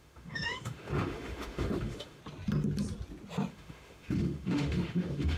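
Handling noise from a handheld phone being moved about: scattered knocks and rustles, with one short, wavering squeal about half a second in.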